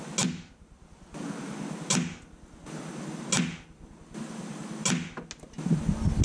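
Five sharp shots from a .177 Anschutz 9015 PCP air rifle firing slugs at a 25-yard target card, about a second and a half apart.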